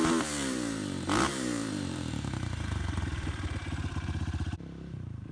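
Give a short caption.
Modified 2004 Honda CRF230F's single-cylinder four-stroke engine, high-compression rebuilt and fitted with a Protork PowerCore 2 full exhaust, idling and blipped repeatedly, about a dozen quick revs.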